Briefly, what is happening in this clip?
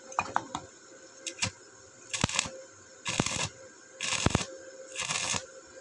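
Stick-welding arc from an Ingco MMA-1302 130 A inverter welder burning a 2 mm electrode on a steel plate.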